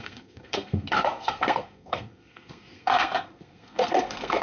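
Plastic bowls and toy kitchenware clattering and knocking together as they are handled, in three short spells of clicks.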